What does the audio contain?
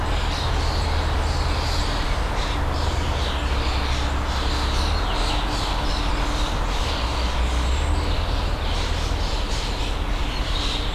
Soundscapes > Urban
AMBSubn Street cleaner and small murmuration of starlings near the suburbs, Karlskrona, Sweden
Recorded 09:48 03/06/25 It’s actually on a forest trail but closeby is a road and parking lot that gets cleaned back and forth by a street sweeper. While the murmuration is constant, the sweeper sometimes goes away to another road. The forest also has other birds and in the beginning there’s some short hammering. Zoom H5 recorder, track length cut otherwise unedited.
Murmuration, Sweeper, Sweden, Morning, Karlskrona, Bergsa, Starlings, Suburbs, Noisy, Street, Field-Recording, Road, Cleaner